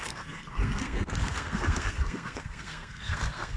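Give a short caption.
A snakehead thrashing and splashing at the surface among floating water chestnut leaves, hooked on a frog lure.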